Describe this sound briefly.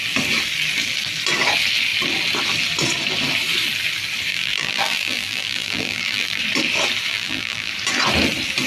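Pork pieces and onion sizzling in oil in a metal kadai, stirred with a steel spoon that scrapes and clinks against the pan.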